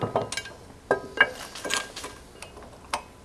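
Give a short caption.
Metal parts of a no-till drill opener clinking and knocking as the seed boot and its spring are worked into place on the opener arm and a pin is pushed through. Scattered knocks.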